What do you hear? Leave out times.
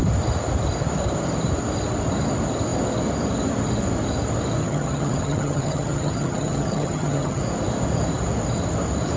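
Outdoor ambience: steady insect chirring, typical of crickets, over a low rumble.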